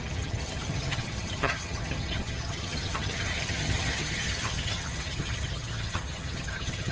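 Hot frying oil in a deep pot sizzling steadily, with scattered small crackles.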